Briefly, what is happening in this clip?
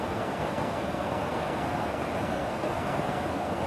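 Steady loud rush and rumble of a KC-135R Stratotanker in flight, heard inside the boom operator's pod.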